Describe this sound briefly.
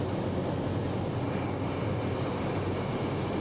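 Cabin noise of a Cessna Caravan floatplane in flight: its single Pratt & Whitney PT6A turboprop engine and propeller give a loud, steady drone with a low hum, heard from inside the cockpit.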